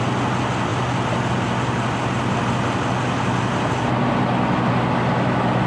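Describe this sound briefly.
Steady running of idling vehicle engines over street traffic noise.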